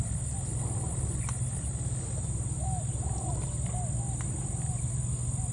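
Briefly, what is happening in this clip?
Short arched animal calls in quick runs of three or four, over a steady low rumble and a thin, steady high whine.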